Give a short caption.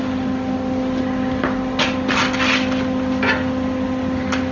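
Steady shop hum.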